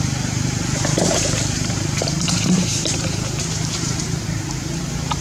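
Steady low drone of an idling motor engine, with two short sharp sounds about one and two and a half seconds in, the second the louder.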